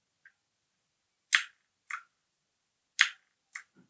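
A few short, soft computer-mouse clicks in two pairs, the second click of each pair fainter, over near silence.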